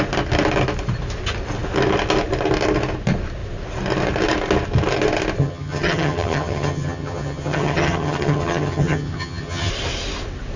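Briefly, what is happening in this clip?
Metal rolling pin rolled back and forth over crushed Nexo powder and lumps, crunching and grinding them on a hard board.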